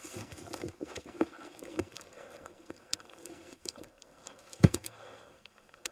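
Wet bream being handled and shifted about in a tray: irregular soft slaps, rustles and small knocks, with one sharper knock about four and a half seconds in.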